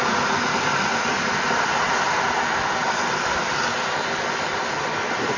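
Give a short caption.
Vehicle noise.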